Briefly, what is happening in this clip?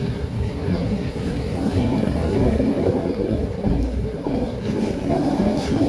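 Passenger coaches rolling past with a steady rumble and wheel clatter.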